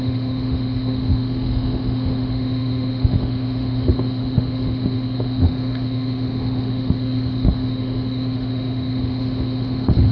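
Ginger tabby kitten purring in a steady low throb while sucking on a finger, with faint soft clicks of suckling scattered through.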